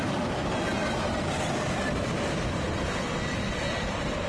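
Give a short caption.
Double-stack intermodal freight train rolling past at speed, its wheels clattering over the rails, with scattered sharp knocks and a steady whine under the rumble.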